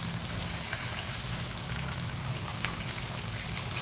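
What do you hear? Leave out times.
Ikan sultan fish steaks shallow-frying in oil in a wok.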